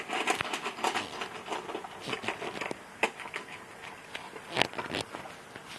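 Dog eating from its food bowl: a busy run of crunching and small clicks, thinning out after about three seconds, with a few sharper clicks near the end.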